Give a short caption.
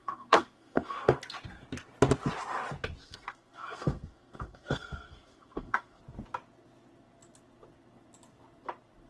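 Laptop keyboard typing and clicking.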